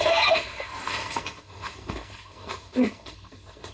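A child's brief whimpering sounds: a short cry right at the start and a short falling one about three seconds in, with faint handling rustle between them.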